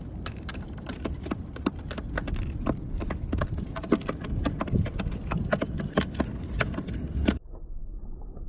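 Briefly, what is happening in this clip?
Feral pigeons pecking sunflower seeds and bread on a wooden feeder tray close to the microphone: rapid, irregular taps and clicks of beaks and feet on the wood and seed husks.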